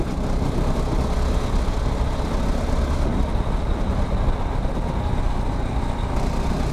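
A 9 hp kart engine running steadily under way: a constant low drone with a rush of noise over it.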